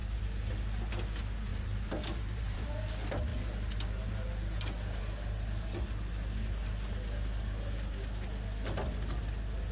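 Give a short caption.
Meat and fat sizzling on the racks of an open barbecue smoker, with scattered sharp pops and crackles over a steady low hum.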